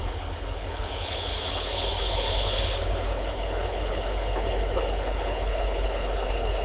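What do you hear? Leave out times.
Freight train passing through a station: wagon wheels rumbling and clicking over the rails.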